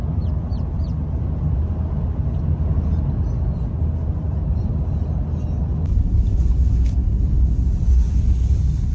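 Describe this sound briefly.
Steady low road and engine rumble heard from inside a moving vehicle's cabin.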